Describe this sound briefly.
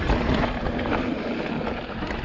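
Mountain bike ride noise from a 2020 Vitus Sommet CRS descending a loose dirt trail: steady wind rumble on the microphone, tyres rolling over gravel and dirt, and frequent clicks and rattles from the bike over rough ground.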